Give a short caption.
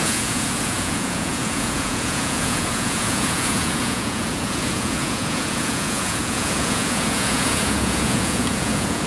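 Rough sea surf breaking and churning against rocks, a steady loud wash of noise.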